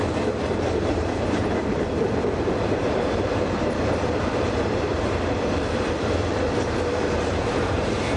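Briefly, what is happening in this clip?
Freight train rolling past.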